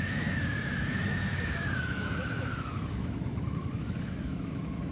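Motorcycle running at slow speed with a high, wavering brake squeal that fades out about three seconds in: the sound of the rear brake being dragged against the engine at walking pace.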